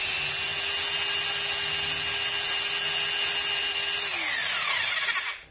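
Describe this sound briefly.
Katana 950 W rotary hammer in drill-only mode, without hammer action, drilling a masonry bit into a lump of old hardened cement.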